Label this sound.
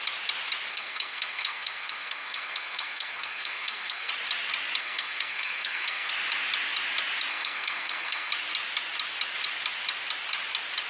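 kitchen timer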